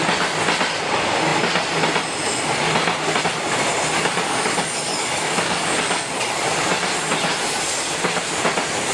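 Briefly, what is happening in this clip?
Container freight wagons rolling past at steady speed: a continuous rumble and clatter of steel wheels over rail joints.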